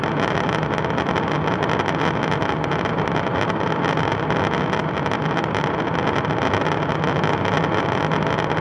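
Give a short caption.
Steady in-flight cabin drone inside a KC-135 Stratotanker's boom operator pod: a constant rush of airflow and engine noise with an even hum running through it.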